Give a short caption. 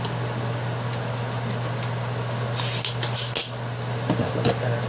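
Tool handling on a workbench.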